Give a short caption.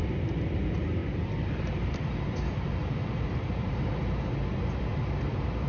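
Steady, loud cabin noise of a jet airliner climbing after takeoff: the turbofan engines and rushing air make a deep, even rumble with a faint steady whine above it.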